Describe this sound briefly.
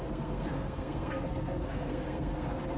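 Disneyland Railroad's 4-4-0 steam locomotive No. 1 "C.K. Holliday" running along the track, heard from inside its cab.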